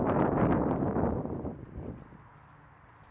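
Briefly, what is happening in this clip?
Wind blowing across a camera microphone.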